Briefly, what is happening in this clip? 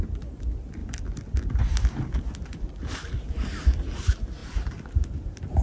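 Small twigs and pine branches being handled: soft rustling and scraping with scattered small clicks and snaps.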